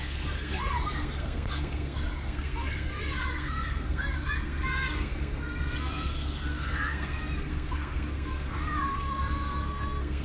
schulkinder der nahe gelegenen montessori schule beim fussballspiel - im hintergrund das schreddern von ästen des grünflächenamts
stereofeldaufnahmen im mai 08 - morgens
project: klang raum garten/ sound in public spaces - outdoor nearfield recordings
wiese, nord west, 8 May 2008, 20:43